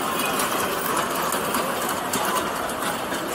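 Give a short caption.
Steady rattle of a hand-pulled cart's small wheels rolling over stone street paving, against general street noise.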